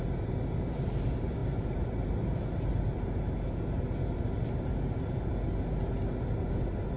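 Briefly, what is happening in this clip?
Steady low rumble of a car idling in traffic, heard from inside the cabin.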